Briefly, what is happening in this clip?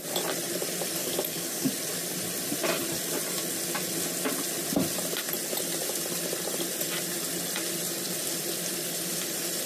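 Pancetta slices sizzling steadily in a frying pan, while a fork clinks against a ceramic bowl beating eggs with grated cheese and pepper.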